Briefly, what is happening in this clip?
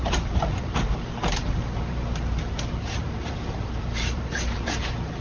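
Hands crumbling and loosening a clump of damp, hand-rolled fresh tea leaves over a bamboo basket: soft, scattered crackly rustles of leaves and fingers brushing the woven bamboo, over a faint steady low hum.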